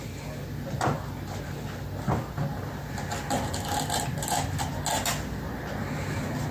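Thin metal chain clinking and skittering on a hardwood floor as a cat paws at it: a few sharp clicks about a second apart, then a quicker cluster of clinks between about three and a half and five seconds in.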